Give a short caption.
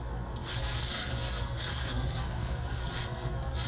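Brazing torch flame burning with a steady rushing noise as it heats copper refrigeration joints to unsweat a thermostatic expansion valve. A few light clicks are heard.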